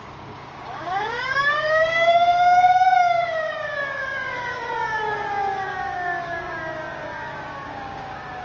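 Motor-driven warning siren winding up in pitch for about two seconds, then slowly winding down as it coasts, fading toward the end.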